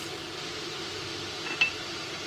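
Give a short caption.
A steady hiss from the stove heating a steel pan of milk.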